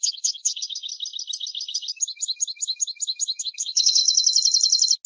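European goldfinch singing: a fast run of repeated high twittering notes that turns into a louder, quicker trill about three and a half seconds in and ends on a single falling note.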